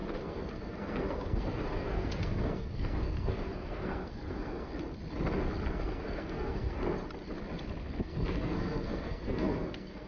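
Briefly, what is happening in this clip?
Mountain bike rolling fast down a dirt trail: steady tyre rumble on packed dirt with wind buffeting the microphone, and a few sharp knocks from the bike hitting bumps.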